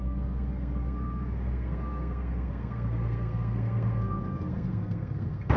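A 6-ton JCB's diesel engine running, heard from inside the cab, with its reversing alarm beeping about once a second. Near the end the engine suddenly revs up hard.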